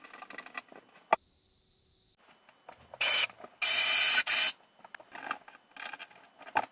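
Milwaukee cordless drill running in two short bursts about two and a half and three and a half seconds in, the second lasting about a second, drilling a hole in a cabinet door for a knob. Light clicks and taps of handling around it.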